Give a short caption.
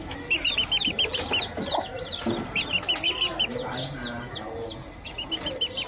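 Chickens in a coop: chicks peeping in long runs of quick, high chirps.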